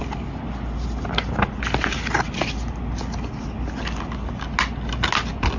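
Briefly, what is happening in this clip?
Handling of a plastic DVD case and its paper insert: light rustles and small clicks.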